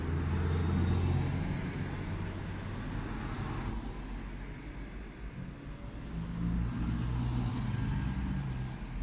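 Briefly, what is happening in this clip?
Street traffic: cars passing close by, the rumble swelling several times as vehicles go past.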